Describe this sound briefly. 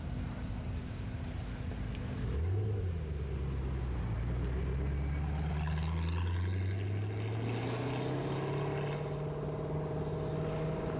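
First-generation Ford GT's supercharged 5.4-litre V8 idling.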